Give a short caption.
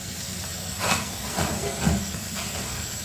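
Chicken pieces frying in oil in a wok, a steady sizzle.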